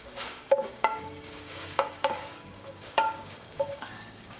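A wooden spoon scraping and knocking against a nonstick frying pan about seven times, each knock setting the metal pan ringing briefly, as the garnish is scraped out. A soft sizzle of cooking food runs underneath.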